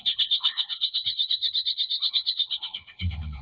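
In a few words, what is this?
songbird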